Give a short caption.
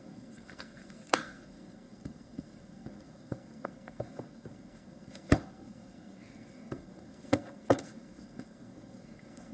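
Plastic DVD cases being handled and slid into and out of a DVD box set. Scattered soft taps and a few sharp clicks.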